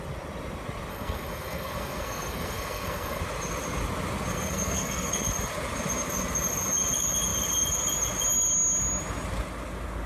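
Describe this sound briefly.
JR Freight DE10 diesel locomotive pulling in slowly and braking to a stop.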